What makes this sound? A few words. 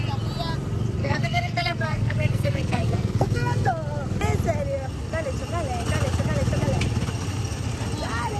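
go-kart engine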